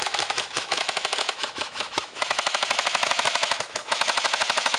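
Airsoft rifle firing long full-auto bursts: a rapid, even run of about fifteen shots a second. There are short breaks about two seconds in and again about four seconds in.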